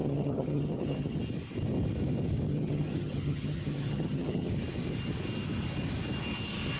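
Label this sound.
jet engine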